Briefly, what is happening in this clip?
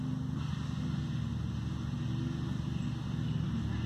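A motor engine running steadily: a low, even drone with a fast regular pulse and no change in level.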